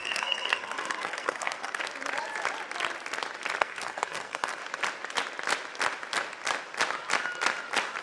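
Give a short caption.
A large audience applauding.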